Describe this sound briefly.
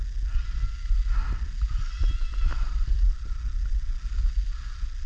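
Steady low rumble on a body-worn camera microphone, with scattered light clicks and creaks of handled gear.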